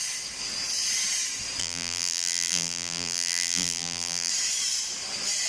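Oxy-acetylene cutting torch hissing steadily while it cuts pipe. The hiss swells and fades about once a second, with faint low knocks underneath.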